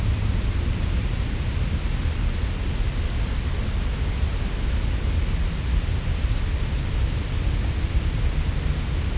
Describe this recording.
within the grouse mountain forest, sitting on an old tree, listening to the silence, soundmap international, social ambiences/ listen to the people - in & outdoor nearfield recordings